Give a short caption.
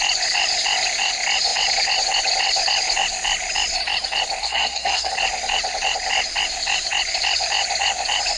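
Night forest ambience: a chorus of frogs calling in rapid, evenly repeated pulses over a steady high-pitched drone.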